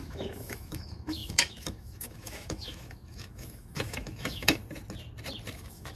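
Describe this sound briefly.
Hand tools clicking and clinking on metal as an alternator is worked loose: irregular sharp clicks, some in quick clusters.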